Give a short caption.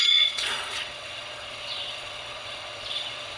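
Steel horseshoes clanking against each other and the stake.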